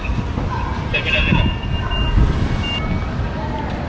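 Urban street ambience: a steady low rumble of traffic, with a few faint thin high tones in the middle. The background changes abruptly about three seconds in.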